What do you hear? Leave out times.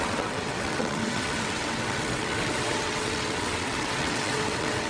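Rail transfer trolley running along its track: a steady rolling rumble with a few faint whining tones over it.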